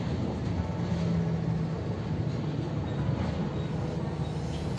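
Steady low rumble of a moving bus, heard from inside: engine and road noise with a low hum.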